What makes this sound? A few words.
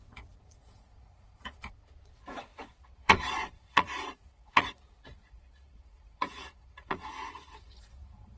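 knife and cutting board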